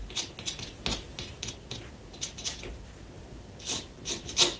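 Pastel pencil scratching on pastel mat paper in about a dozen short, quick strokes, faint, the loudest a cluster near the end.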